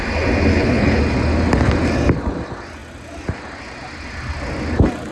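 ED76 electric locomotive pulling a freight train away at close range: a low rumble that is loudest for the first two seconds, then fades. Several short, sharp knocks from the running gear come through at uneven intervals.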